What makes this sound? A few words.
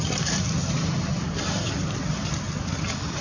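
wind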